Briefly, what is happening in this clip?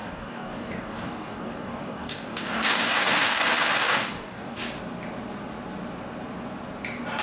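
Wire-feed welder tacking 1/8-inch steel angle iron.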